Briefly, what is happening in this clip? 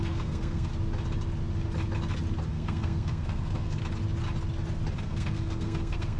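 Tractor running steadily under load with a Kuhn Knight manure spreader working behind it, spreading liquid manure, heard from inside the closed cab. There is a steady whine and a dense patter of sharp ticks over the engine rumble.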